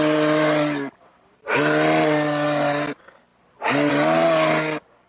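Moose calling: three long calls, each a little over a second and held at a steady pitch, with short gaps between them.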